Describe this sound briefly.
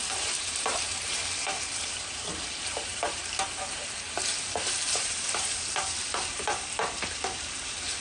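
Cubed pork browning in hot oil in a pot: a steady sizzle.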